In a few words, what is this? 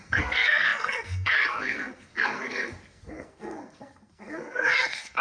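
puppy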